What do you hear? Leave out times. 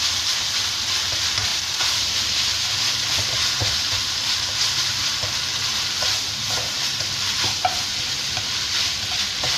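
Rice frying and sizzling in a non-stick wok in dark soy sauce, stirred and tossed with a spatula that scrapes and taps the pan.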